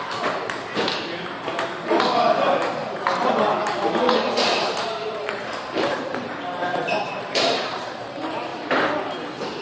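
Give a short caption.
Table tennis ball clicking off the paddles and the table in irregular rallies, with voices talking in the background.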